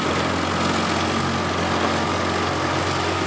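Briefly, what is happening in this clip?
Tiller outboard motor on a small aluminium fishing boat running under way, a steady engine drone.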